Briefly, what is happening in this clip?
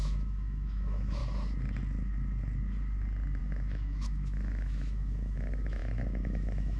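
Kitten purring steadily in a low, pulsing rumble, with a few faint clicks.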